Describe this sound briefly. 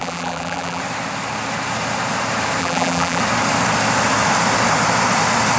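A 1991 New Holland TR86 combine harvester running steadily while it harvests corn.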